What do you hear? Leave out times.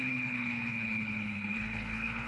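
YCF 125cc four-stroke pit bike engine at racing speed, heard on board: the pitch climbs through the gears with sudden drops at each upshift, and falls and rises again through the corners.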